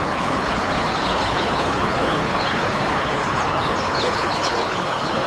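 Outdoor ambience: a steady background rush with faint birds chirping now and then above it.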